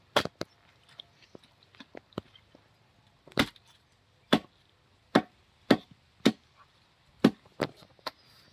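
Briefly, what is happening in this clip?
Heavy meat cleaver chopping a whole country chicken through bone into pieces on a wooden chopping block.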